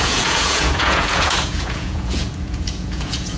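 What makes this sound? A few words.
paper sheet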